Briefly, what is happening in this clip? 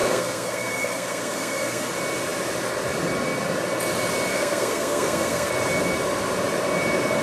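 Carpet-extraction machine running under vacuum as the cleaning wand is worked across the carpet: a steady suction rush with a constant high whine.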